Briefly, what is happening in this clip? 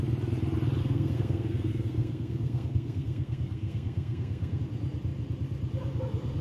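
A steady, low motor-vehicle engine rumble.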